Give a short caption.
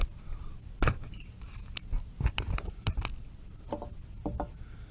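Handling noise at a wooden picnic table.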